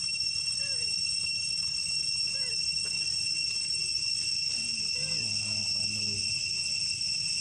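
Steady, high-pitched drone of insects, loud and unbroken, with faint voices murmuring beneath it.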